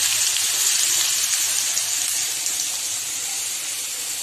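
Cubes of raw papaya, potato and elephant foot yam sizzling steadily as they fry in hot mustard oil in a wok, the hiss easing slightly toward the end. A couple of light clicks near the end.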